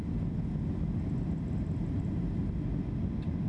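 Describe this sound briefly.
Steady, loud cabin noise inside a Boeing 757 descending on approach: a low rumble of airflow and the jet engines, with a faint steady whine above it.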